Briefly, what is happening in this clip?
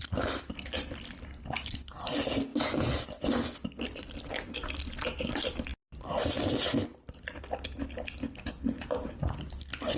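Close-miked slurping of long noodles in a creamy orange sauce, with chewing in between.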